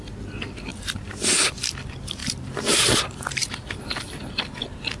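Close-up mouth sounds of a man eating mussels: soft chewing and small wet clicks, with two louder noisy bursts about a second and a half and three seconds in.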